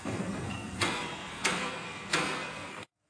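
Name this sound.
metal banging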